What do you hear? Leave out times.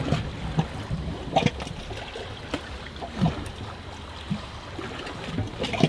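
Sea water splashing and slapping against a small fishing boat's hull, with irregular knocks and clatter on board.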